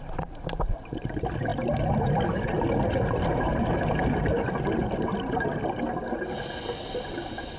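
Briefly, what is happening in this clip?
Scuba diver breathing through a regulator underwater.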